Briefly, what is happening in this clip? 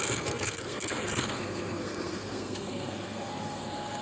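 Shark vacuum cleaner running steadily with a faint whine, its crevice nozzle held at the opening of a vacuum bag. Repeated irregular rattles and scrapes as debris is sucked out through the nozzle and the nozzle knocks on the bag's plastic collar.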